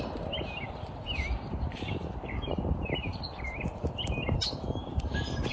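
Small birds chirping in short repeated notes, about two a second, over a steady low rumble.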